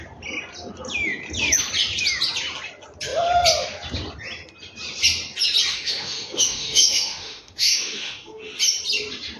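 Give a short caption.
A group of house sparrows chirping continuously, many short chirps overlapping with hardly a pause.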